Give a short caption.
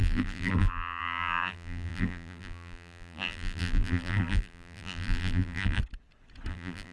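Handling noise on a fishing-rod-mounted camera.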